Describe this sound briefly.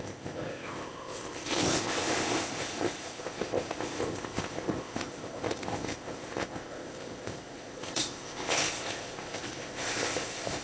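Footsteps and rustling through dry leaf litter and twigs on the forest floor.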